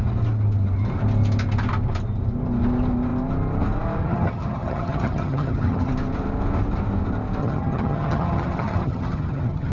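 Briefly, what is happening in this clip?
Rally car's engine heard from inside the cabin, its revs climbing and dropping again and again through gear changes. Gravel knocks against the car every so often.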